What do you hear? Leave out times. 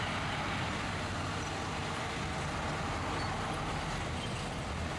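Heavy diesel construction machinery, a bulldozer and a dump truck, running steadily.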